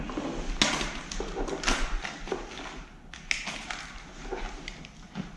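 Scattered light clicks and knocks of a handheld clamp meter and its test leads being handled, a few sharp ticks among softer rustling.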